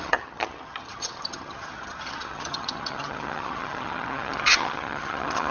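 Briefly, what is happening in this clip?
Light metallic clinks and clicks of a hand tool and bolts being worked on the ignition coils of a 1.4 GDI engine.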